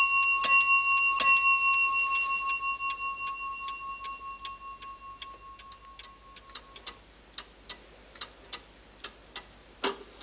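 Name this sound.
clock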